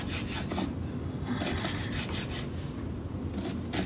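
Knife slicing a green bell pepper on a cutting board: three runs of quick, crisp cuts with short pauses between them.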